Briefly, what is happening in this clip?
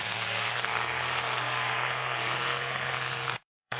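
Lifted pickup trucks' engines revving hard under load as they churn through a mud bog, the pitch climbing and falling with the throttle.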